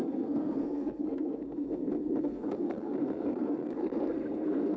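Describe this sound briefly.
Mountain bike rolling down a dirt forest trail, heard from a camera mounted on the bike: a steady rumble of tyres and wind, with a few sharp knocks and rattles as it goes over bumps.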